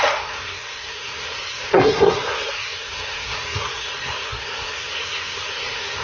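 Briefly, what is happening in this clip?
Kitchen handling noises.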